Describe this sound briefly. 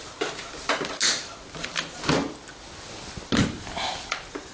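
Scattered clicks, knocks and clunks of jumper-cable clamps and a spare battery being handled and moved.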